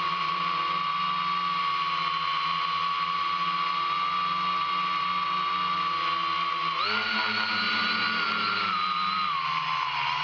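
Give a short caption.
Quadcopter's brushless electric motors and propellers, heard up close from a camera on the frame.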